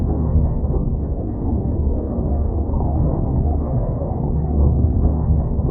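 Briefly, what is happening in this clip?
Steady, muffled low rumble of underwater ambience picked up by a camera sealed in a waterproof housing below lake ice.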